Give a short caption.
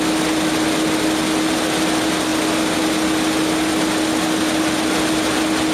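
Jakob Müller label looms weaving woven labels.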